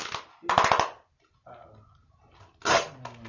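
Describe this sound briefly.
Cardboard shipping box being pulled open and its contents handled.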